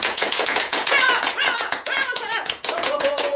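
Small group of people clapping their hands fast and steadily, with cheering voices over it and one voice holding a long note near the end.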